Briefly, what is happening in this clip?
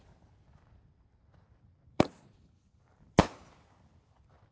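Three-minute consumer fireworks cake firing shot after shot.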